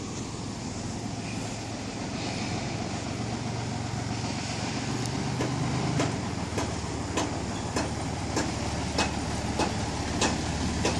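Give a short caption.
A truck engine running as an old long-nose truck tows a tanker semi-trailer slowly past.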